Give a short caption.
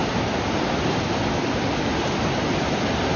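Floodwater rushing, a steady, unbroken noise of flowing water that keeps an even level throughout.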